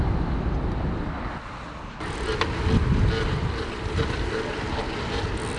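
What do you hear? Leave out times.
Wind rushing over the microphone and rumble from a bicycle rolling along a paved path.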